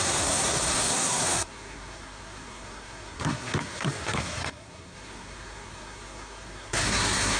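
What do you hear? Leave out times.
Shoemaking workshop noise.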